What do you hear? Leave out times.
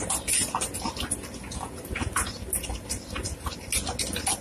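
A dog eating soft food from a stainless steel bowl: faint, irregular chewing and licking clicks that come in uneven spurts.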